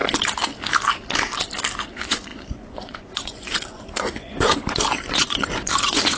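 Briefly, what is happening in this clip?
A person chewing and biting food close to the microphone: dense, irregular wet smacks and crunches.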